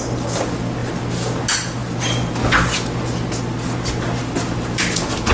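A heavy Victory gun safe of about 700 lb on a hand truck being manoeuvred through a hallway: scattered knocks and clunks, with a sharp knock about one and a half seconds in and a duller thump near the end, over a steady low hum.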